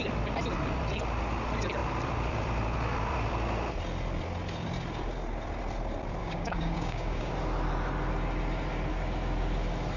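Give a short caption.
Fishing boat's engine running under way, with water rushing along the hull.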